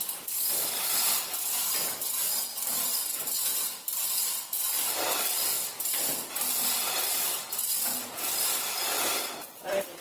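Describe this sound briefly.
A manual chain hoist being hauled: the chain rattles through the block and the ratchet pawl clicks on and on, with brief pauses.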